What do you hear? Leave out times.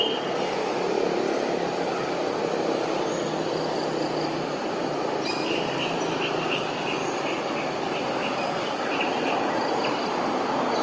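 Outdoor ambience.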